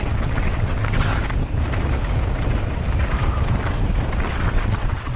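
Wind buffeting the microphone over the constant rattling and knocking of a mountain bike descending fast on rough ground.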